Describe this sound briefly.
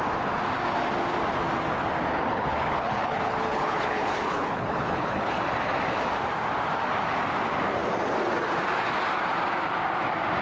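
Steady traffic noise of heavy lorries and cars passing on a motorway: tyre noise mixed with diesel truck engines, without a break.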